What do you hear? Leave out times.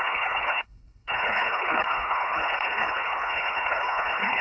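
Shortwave receiver audio from an SDR app on a Samsung Galaxy Note.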